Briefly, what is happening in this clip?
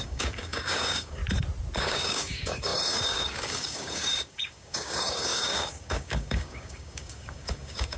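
Red clay bricks being set and shifted by hand on a bed of crushed gravel: gritty scraping of brick on gravel, broken by sharp clinks and knocks of brick on stone and brick on brick.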